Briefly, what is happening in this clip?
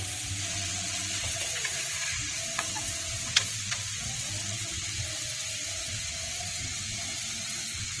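Bananas sizzling steadily as they fry in hot oil in a metal pan.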